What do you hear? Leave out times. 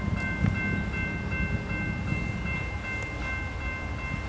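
Air horn of an approaching BNSF diesel freight locomotive sounding the standard grade-crossing signal: two long blasts, a short one.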